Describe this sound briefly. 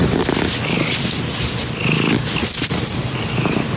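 Tabby cat purring while being stroked, a faint low rumble that swells and fades with each breath.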